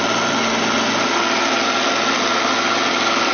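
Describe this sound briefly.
Benchtop mini wood lathe's electric motor running steadily with a whine, turning a wooden blank.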